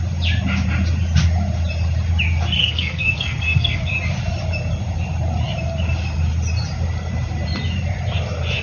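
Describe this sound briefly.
Birds chirping faintly, many short calls throughout, over a low steady hum.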